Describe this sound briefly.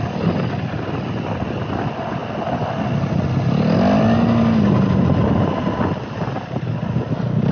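Kymco MXU 300 quad's single-cylinder four-stroke engine under way, its note swelling up and dropping back several times as the throttle opens and closes, over wind and road noise.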